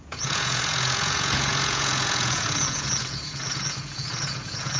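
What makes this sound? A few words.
sewing machine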